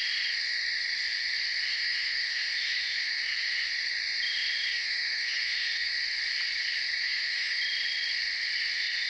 Soundscapes > Nature
Night Insects in September - Midwest US (loop)
Night chorus recorded after midnight in rural northern Indiana. Crickets, katydids, and (I think some) cicadas can be heard. Recorded with a Tascam Portacapture X6 using internal mics. Some EQ'ing applied, loops seamlessly.
crickets, ambient, ambiance, summer, chorus, bugs, nature, indiana, insects, cicada, ambience, midwest, field-recording, rural, x6, portacapture, pond, night, seamless, tascam, cricket, forest, woods, katydid